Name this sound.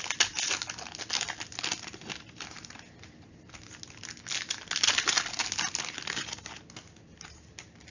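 card pack wrapper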